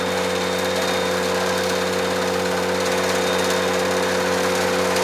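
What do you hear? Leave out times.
Ventrac compact tractor's engine running at a steady speed while the boom mower works, with a rushing noise over the engine note.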